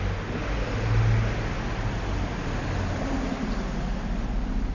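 Street traffic: a steady low rumble of motor vehicles, with a deeper engine hum swelling about a second in.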